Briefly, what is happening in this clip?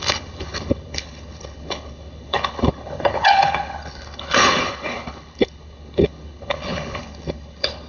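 Plastic sheeting crinkling and rustling as concha topping is pressed flat in an aluminium tortilla press and peeled off the plate, with a few sharp knocks from the metal press being handled.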